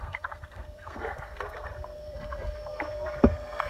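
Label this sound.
wading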